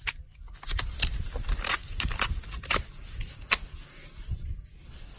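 Hoof knife paring the sole of a Shire horse's rear hoof: a run of short, sharp scraping cuts, about half a dozen over a few seconds, over low thudding handling noise.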